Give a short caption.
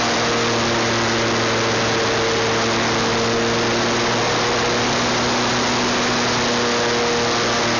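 Radio-controlled model plane's motor and propeller droning steadily in flight, the pitch shifting a little now and then with throttle, over loud rushing air noise, heard from a camera mounted on the plane's belly.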